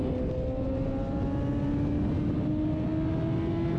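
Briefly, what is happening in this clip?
BMW S1000RR inline-four engine running at a steady high-rpm note at highway speed, over heavy wind rush.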